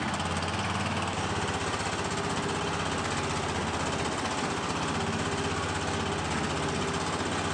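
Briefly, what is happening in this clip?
Small engine running steadily at an even speed, a constant droning hum, as a motorized feed cart dispenses feed.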